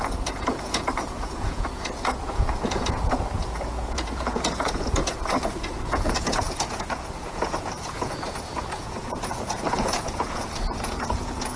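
Footsteps and knocking of carried gear while walking, about two knocks a second, over a low steady rumble.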